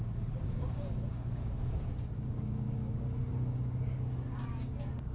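Steady low engine drone and road noise heard from inside a moving city bus, with faint voices of other passengers in the background.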